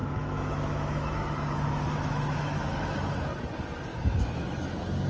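Heavy truck's diesel engine idling close by, a steady low-pitched running note, with a thump about three and a half seconds in.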